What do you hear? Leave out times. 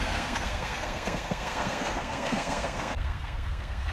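Water splashing and sloshing as a brown bear wades through a shallow creek, over a low rumble of wind on the microphone.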